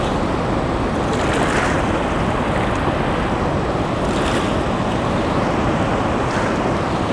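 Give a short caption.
Steady rush of the fast, muddy Colorado River flowing past the bank, with wind buffeting the microphone.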